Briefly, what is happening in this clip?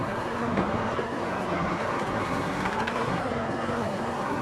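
Steady rushing noise of road traffic on a multi-lane city street, even in level throughout with no sharp knocks.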